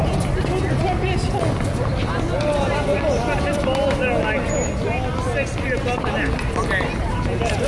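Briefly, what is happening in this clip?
Tennis balls struck by rackets and bouncing on a hard court.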